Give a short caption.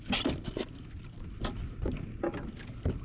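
Irregular knocks and clatters aboard a small fishing boat.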